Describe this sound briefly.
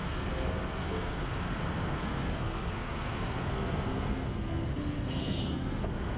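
Steady wind rush on a helmet-mounted action camera's microphone, mixed with motorbike engine and traffic noise while riding through city traffic.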